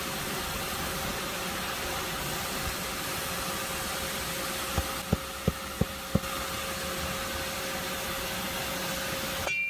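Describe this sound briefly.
Vacuum running steadily with a constant hum, its hose nozzle set beside the entrance of an underground yellow jacket nest to suck up the wasps. Three short runs of quick, evenly spaced sharp clicks cut through the running noise.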